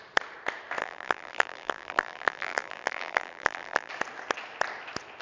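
Congregation applauding. One person's steady clapping close to the microphone, about three claps a second, stands out above the general applause.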